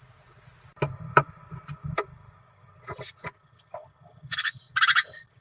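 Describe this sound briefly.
Great tit nestlings giving short bursts of begging calls as the adults feed them.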